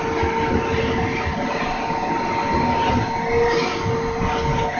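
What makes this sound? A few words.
vacuum cleaner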